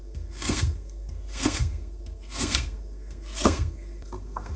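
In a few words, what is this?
knife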